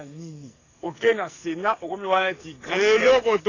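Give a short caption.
A man talking, over a steady high-pitched chirring of crickets that goes on without a break.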